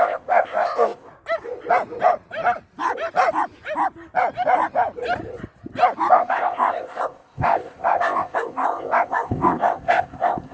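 Several dogs yipping and whining excitedly in quick, overlapping short calls, several a second, as they crowd around a person for attention.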